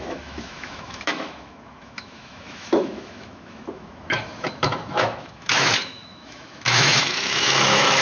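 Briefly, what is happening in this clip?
Power drill driving a hole saw through the sheet-steel firewall of a BMW E36 body, the teeth rasping against the metal. It cuts in short bursts.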